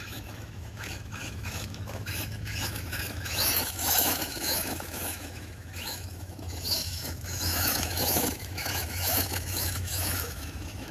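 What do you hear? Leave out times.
Electric RC basher truck with a brushless motor driving hard over loose dirt.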